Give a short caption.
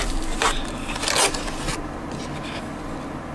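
Unboxing handling: the pen display tablet rubbing and sliding against its cardboard box and foam packaging as it is lifted out.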